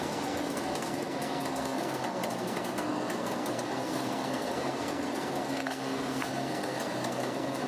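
A winch motor running steadily under load, hauling a car forward on its cable.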